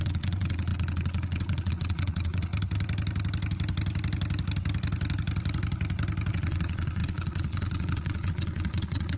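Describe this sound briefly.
Harley-Davidson FXSB Breakout's Twin Cam 103 V-twin idling steadily through aftermarket dual exhaust pipes, with a loud, even low beat.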